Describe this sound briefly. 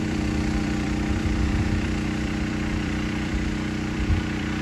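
DJI Agras T30 six-rotor crop-spraying drone in flight, its rotors giving a steady, loud hum with two strong tones that hold their pitch throughout.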